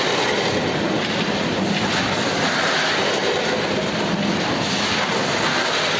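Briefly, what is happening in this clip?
Multihead weigher of a snack packaging machine running, a steady, dense rattling clatter from its vibrating feed pans and stainless-steel hoppers as puffed snack pieces move through.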